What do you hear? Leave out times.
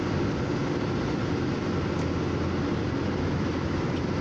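Diesel truck running steadily at highway speed, heard from inside the cab: a constant engine drone under the hiss of tyres on a wet road.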